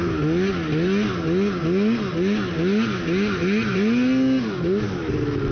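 Polaris RMK snowmobile's two-stroke engine being worked on and off the throttle while riding, its revs rising and falling about twice a second. Near the end it pulls up once for longer, drops, and settles to a steadier run.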